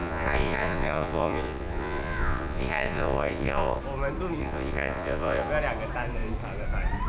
Zhentai St., Luodong Township - walking in the Street
walking in the Street, walking in the Night Market, Traffic Sound
Yilan County, Taiwan, 27 July 2014